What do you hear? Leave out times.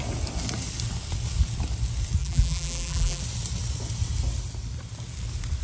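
Ribeye steaks sizzling on a hot gas grill, under a low steady rumble, with a few faint clicks of metal tongs against the grates.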